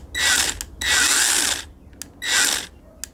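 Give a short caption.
Worx 5-inch 20V battery mini pruning chainsaw running unloaded in five short trigger bursts.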